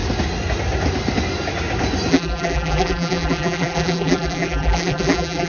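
Freight train tank cars rolling past, their steel wheels rumbling and clicking steadily on the rails.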